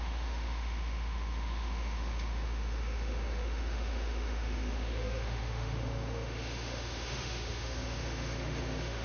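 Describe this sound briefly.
Diesel engine of a Sumitomo SH long-reach excavator running steadily under working load, its note swelling and easing as the boom works.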